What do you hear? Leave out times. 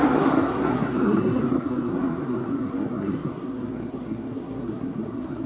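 Road traffic.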